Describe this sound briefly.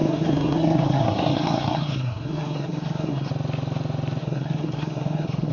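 Motorcycle engine running under way as it is ridden.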